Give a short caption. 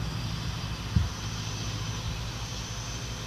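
Twin 70 mm twelve-blade electric ducted fans of a large foam RC airliner model whining steadily as it climbs out after takeoff.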